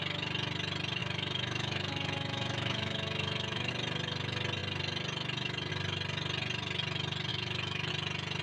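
Outrigger boat (bangka) engine running steadily under load while towing a second boat, with a fast, even pulse.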